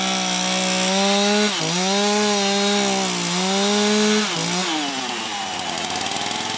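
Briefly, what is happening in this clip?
Two-stroke chainsaw running at high revs as it cuts into a block of wood. Its pitch sags again and again as the chain bites into the wood and climbs back as the chain frees.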